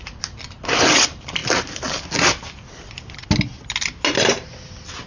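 Hands working at a manual screen-printing press: a few short rustling, scraping swishes, then several sharp clicks and a louder knock a little past halfway, like metal parts of the press being handled.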